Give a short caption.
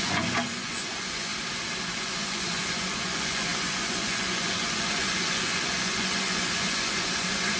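Steam locomotive standing at the platform, its steam hissing steadily.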